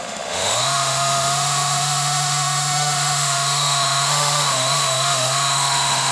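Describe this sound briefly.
A 52cc two-stroke chainsaw with a 20-inch bar running at high revs while cutting into a thick tree trunk.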